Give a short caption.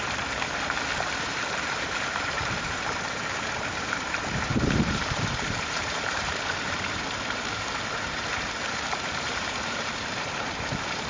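Pond fountain jets spraying and splashing down onto the water, a steady hiss of falling water.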